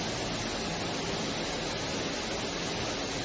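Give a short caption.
Ceiling-tile roller coating line running: a steady, loud rushing noise with a low machine hum underneath, unchanging throughout.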